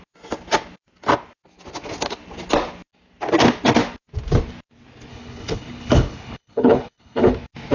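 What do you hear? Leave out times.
Packaging and drinks being handled on a countertop: a knife cuts the plastic shrink wrap off a pack of juice boxes.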